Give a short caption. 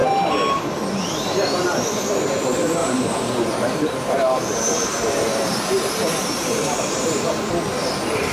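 Electric 1/10 scale touring cars with 17.5-turn brushless motors racing around the track: a high motor whine that repeatedly rises and falls as the cars accelerate and brake through the corners. People talk in the background.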